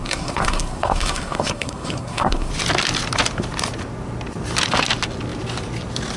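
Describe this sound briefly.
High-heeled footsteps clicking on a hard tiled floor.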